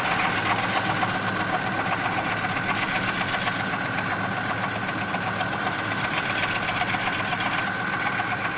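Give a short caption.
Zetor tractor's diesel engine running steadily, with a steady high whine alongside.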